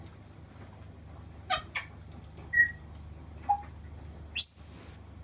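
African grey parrots calling: two short clicks about one and a half seconds in, a couple of brief single-note whistles, then a loud, steeply rising whistle near the end, the loudest sound.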